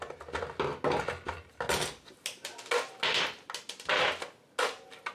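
Plastic Nerf blaster being handled and AA batteries pulled out of it: a string of small clicks, rattles and clacks as the batteries come out and are dropped onto the workbench.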